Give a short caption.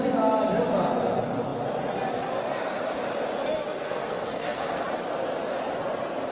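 Spectators chattering in a large, busy hall.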